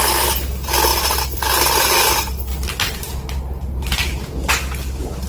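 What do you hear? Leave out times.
Hand ratchet being worked stroke by stroke to tighten a line pulling on the tree.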